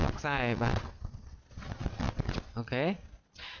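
Only speech: a voice talking in short phrases with pauses between them.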